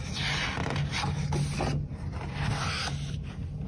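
Pages of a hardcover picture book being turned by hand: soft paper rustling and rubbing in two swells about two seconds apart, with a few light taps.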